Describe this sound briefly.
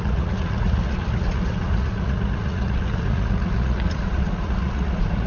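Bass boat's outboard motor running steadily at low speed, an even low hum.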